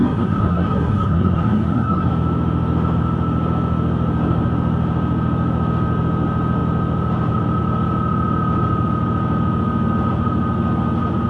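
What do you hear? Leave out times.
KiHa 120 diesel railcar under way, heard from inside the passenger cabin: a steady diesel engine drone with running noise and a high whine that sinks slowly in pitch.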